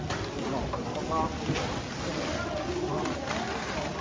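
Several people talking in the background over handling noise, with a few short knocks and rustles from cardboard boxes and plastic bags of goods being moved.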